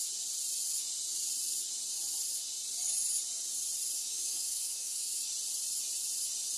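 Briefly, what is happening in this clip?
High-pitched insect chorus outdoors.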